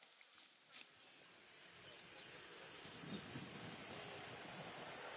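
Cicadas droning in one steady, shrill, high-pitched note that starts about half a second in, with a lower rushing noise building up underneath from about one and a half seconds in.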